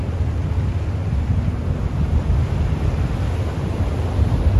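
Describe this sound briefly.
Steady rush of bay water, small waves washing onto shore rocks, with wind rumbling unevenly on the microphone.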